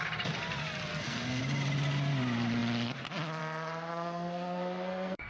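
Volkswagen Polo GTI R5 rally car's turbocharged four-cylinder engine at high revs as it flies over a crest, its pitch dropping and rising again with throttle and gear changes. A sharp crack comes about three seconds in, then the engine pulls away with a steadily rising note. It cuts off abruptly near the end.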